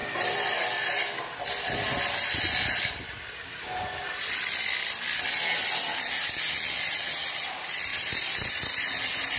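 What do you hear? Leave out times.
Electric arc welding on the mild-steel staircase: a steady, loud crackling hiss from the welding arc.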